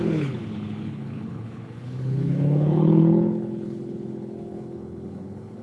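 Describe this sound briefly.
A string of sports cars accelerating hard past one after another, each engine's pitch rising through a gear and dropping at the shift.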